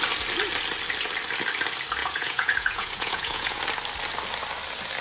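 Onions sizzling in hot oil in a cooking pot, a steady loud frying hiss with a few light clicks. The oil is already hot as they go in.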